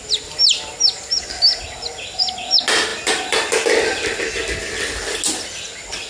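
Newly hatched chick peeping: short, high peeps that fall in pitch, several a second, pausing in the middle and starting again near the end. In the pause, a burst of rustling and knocks.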